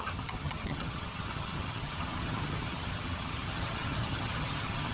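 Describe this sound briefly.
Steady rumbling noise on a small action-camera microphone outdoors, heavy in the low end.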